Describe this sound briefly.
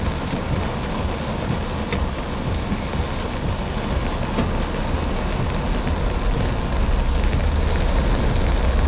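Heavy rain pelting a moving car's windshield and roof, over a steady low rumble of road and wind noise.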